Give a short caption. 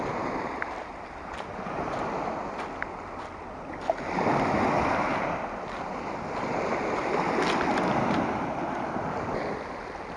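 Small sea waves breaking and washing over a pebble shore.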